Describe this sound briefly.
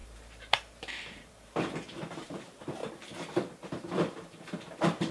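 Foil-wrapped 2018 Panini Phoenix football card packs being handled, taken out of their cardboard hobby boxes and stacked on a table: irregular crinkling and rustling with scattered sharp taps and clicks.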